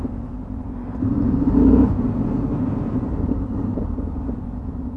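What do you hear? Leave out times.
Yamaha XT660X single-cylinder motorcycle engine running while riding along, with steady road rumble, heard from a camera mounted on the bike.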